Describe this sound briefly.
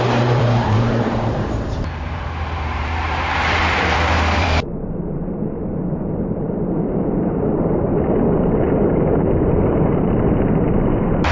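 A convoy of cars and motorcycles passing close one after another, each pass a swell of engine and tyre noise.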